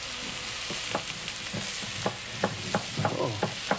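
Mussels sizzling in a hot frying pan, with irregular sharp knocks of a knife chopping basil on a wooden cutting board, coming more often in the second half.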